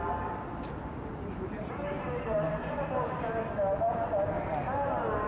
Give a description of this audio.
A little red car packed with fruit and vegetables arrives at the foot of a monolithic soviet era residence building. Two men get out, one prepares to display the goods, the other walks up and down advertising what is on sale with the help of a megophone, making his voice be carried to the upmost storeys.